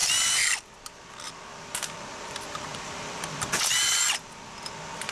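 A power tool with a 13 mm socket runs in two short bursts, about half a second each, shortly after the start and again around three and a half seconds in. Each burst is a motor whine rising and levelling off as it loosens the cylinder head bolts of a Briggs & Stratton EXi engine. Light clicks of metal handling come between the bursts.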